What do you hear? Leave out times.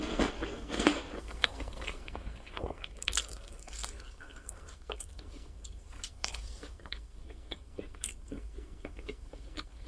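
Crisp chocolate-coated biscuits bitten and chewed close to the microphone: repeated crunches and crackles with wet chewing.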